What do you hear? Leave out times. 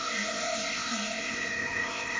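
Several motor-driven propellers of a small fixed-wing VTOL model aircraft whirring steadily as it hovers and flies, their pitch wavering slightly up and down.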